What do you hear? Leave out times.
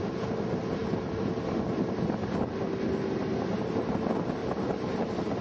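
Motor launch's engine running steadily at speed, a constant drone whose pitch shifts slightly now and then, with wind buffeting the microphone.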